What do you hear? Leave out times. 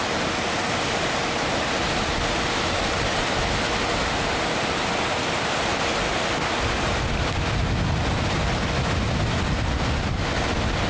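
Small surf breaking and washing onto a sandy beach, a steady hiss, with wind buffeting the microphone.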